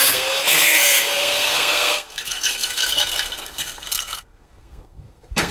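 Angle grinder cutting into a metal wheel rim, a steady whine under the hiss of the cut, stopping about two seconds in. Light metallic clatter and rubbing follow as the cut rim is handled.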